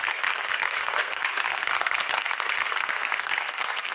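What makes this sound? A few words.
applause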